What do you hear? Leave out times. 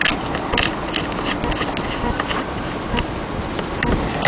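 Metal parts of an antique Frister & Rossmann hand-crank sewing machine clicking and clacking irregularly as they are moved by hand.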